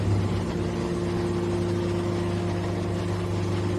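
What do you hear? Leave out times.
Hydraulic power unit of a large scrap-metal baler running with a steady hum as the baler's lid is swung open.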